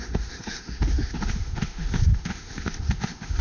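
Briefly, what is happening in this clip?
Trail-running shoes striking a loose gravel and rock track at a quick, steady running rhythm on a downhill, each step a crunching thud.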